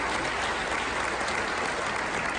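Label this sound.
applause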